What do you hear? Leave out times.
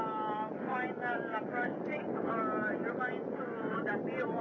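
Air traffic control radio transmissions.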